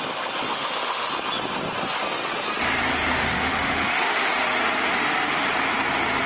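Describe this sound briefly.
Heavy diesel machinery running steadily: a tipper dump truck unloading dirt and a Shantui crawler bulldozer moving on its steel tracks pushing dirt.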